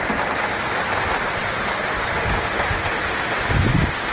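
Steady rain falling, an even hiss, with a brief low rumble about four seconds in.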